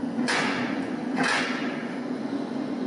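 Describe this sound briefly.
Tatra T3 tram running slowly on street track, with a steady low rolling and motor noise.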